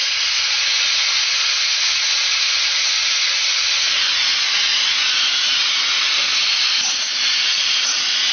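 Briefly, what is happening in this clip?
Oxy-fuel torch flame hissing steadily as it heats a flat steel bar.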